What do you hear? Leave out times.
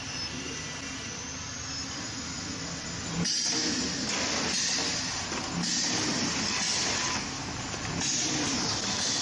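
Automatic vertical liquid sachet filling and sealing machine (ATM-320L) running.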